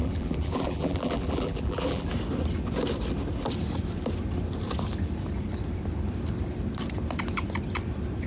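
Moluccan cockatoo chewing and tearing at cardboard with its beak: soft, irregular crunches and sharp cracks scattered throughout.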